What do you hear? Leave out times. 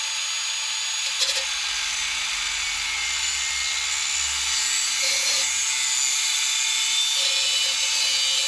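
Angle grinder with a cutting disc starting up and cutting into a van's exhaust pipe at the catalytic converter: a loud, steady, high grinding hiss with a low rumble that rises and falls as the disc bites.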